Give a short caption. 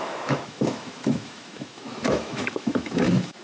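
An old hard-shell suitcase being handled and opened: a run of irregular clicks and knocks from its metal clasps and lid.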